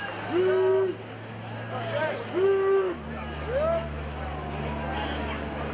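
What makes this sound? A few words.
spectators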